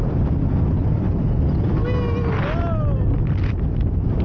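Mack Rides launch coaster train running at speed, heard from the front row: a steady rumble of wheels on the track mixed with wind rushing over the microphone. About two seconds in, a rider gives a brief yell.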